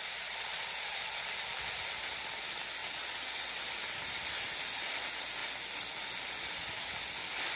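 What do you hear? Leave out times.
Dental air-water syringe spray and suction hissing steadily while a tooth is rinsed.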